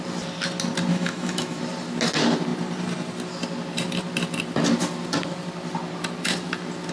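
Light clicks and taps of wires being fitted to a small rocker switch in a metal switch box and its terminal screws turned with a screwdriver, with one louder knock about two seconds in. A faint steady hum runs underneath.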